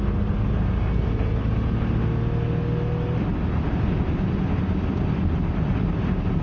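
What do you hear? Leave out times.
A car driving on the road, with a steady engine hum and tyre noise heard from inside the car.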